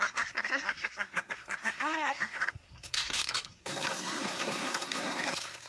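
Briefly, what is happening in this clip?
Hand pump being worked, with water splashing from its spout into a steel bowl of fish being rinsed.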